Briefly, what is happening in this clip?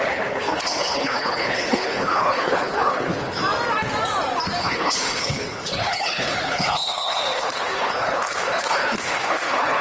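Basketball dribbled on a hardwood gym floor during live play, with indistinct voices of players and spectators throughout, echoing in a large gym.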